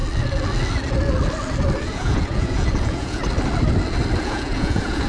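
Sur-Ron electric dirt bike's motor whining under throttle on a steep climb, the whine rising in pitch near the end, over a heavy, steady rumble.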